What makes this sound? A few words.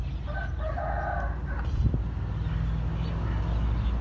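rooster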